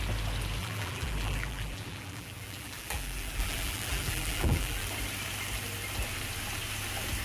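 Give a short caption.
Gram-flour-battered salmon pieces deep-frying in a pan of hot oil: a steady sizzle full of small crackles.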